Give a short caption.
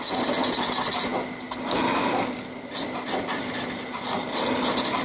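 Marker tip scratching across card as leaves are coloured in: many short strokes.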